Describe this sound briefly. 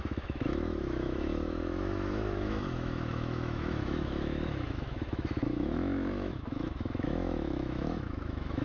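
Dirt bike engine running under load, its pitch rising and falling again and again as the throttle is opened and closed over a rough dirt trail.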